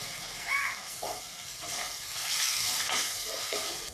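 Sliced onions sizzling in hot oil in a metal karai, with a wooden spatula scraping and stirring them against the pan a few times.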